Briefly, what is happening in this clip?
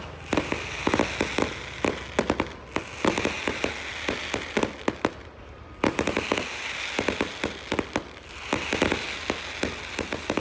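Fireworks display: rapid volleys of bangs and crackling from bursting shells over a steady hiss.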